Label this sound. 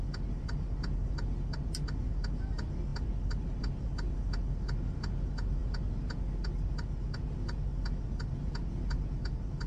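ticking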